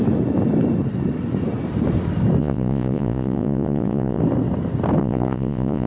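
Wind rushing over the microphone of a camera on a moving motorcycle, with the bike's engine and road noise underneath as a steady low rumble.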